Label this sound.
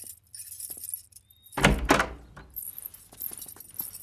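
door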